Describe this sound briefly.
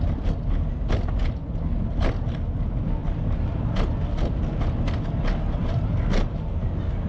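A steady low rumble.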